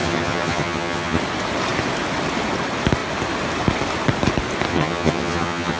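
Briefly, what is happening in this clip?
Rain falling steadily, an even hiss with many scattered sharp taps of drops landing close by.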